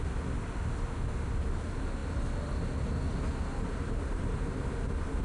Tram Berlin
Interior of an almost empty tram in Berlin with stops, door noises
Sony PCM D100